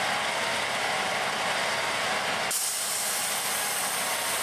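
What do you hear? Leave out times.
Railway track tamper machine running steadily, its engine and hydraulics giving a constant mechanical noise with a steady whine.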